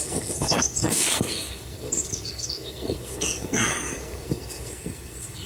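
A few short rustling bursts and a sharp click about a second in, then faint bird chirps.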